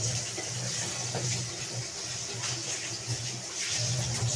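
Food frying in an oily sauce in a pan: a steady sizzle with a few sharp pops, over a low hum.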